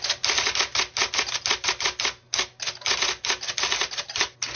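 IBM Selectric electric typewriter typing quickly, its typeball striking the card several times a second over the machine's steady motor hum, with two brief pauses, one about halfway through and one near the end.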